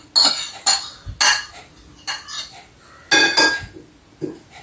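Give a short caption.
Cutlery clinking against a ceramic bowl and plate as raspberries are put onto pancakes.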